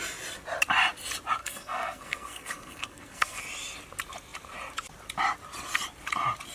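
A man eating: chewing and lip-smacking clicks, with short, hard breaths through the mouth between bites.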